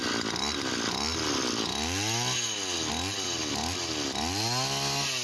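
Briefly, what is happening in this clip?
Komatsu G3K 34cc two-stroke brush cutter engine, fitted with a two-needle carburettor, running at speed.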